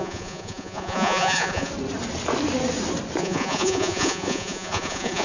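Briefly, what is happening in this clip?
Classroom room noise during quiet writing: scattered small clicks and rustles.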